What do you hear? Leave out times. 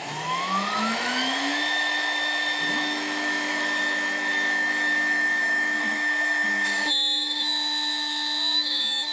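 ShopBot CNC router spindle spinning up.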